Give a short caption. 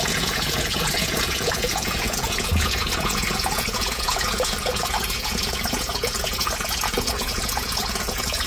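Water splashing and trickling steadily into a sump pit from the drain-tile inlets.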